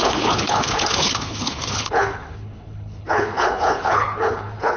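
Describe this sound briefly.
A dog barking several times over a steady low hum.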